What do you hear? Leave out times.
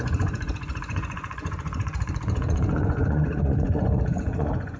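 Two-wheel hand tractor's single-cylinder diesel engine running steadily under load as it drives its cage wheels through a flooded rice paddy.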